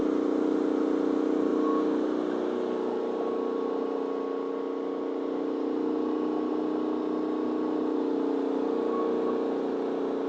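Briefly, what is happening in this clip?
GenMax GM10500 inverter generator running steadily under a heavy load of about 8,000 watts.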